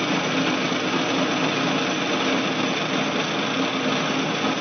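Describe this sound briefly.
Atlas-Craftsman metal lathe running under power while its tool takes a turning cut along a round bar toward the tailstock's live center.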